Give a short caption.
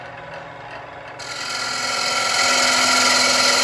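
3/8" bowl gouge cutting into a spinning wooden bowl blank on a lathe, hollowing out the interior: a steady shearing hiss over the hum of the turning lathe.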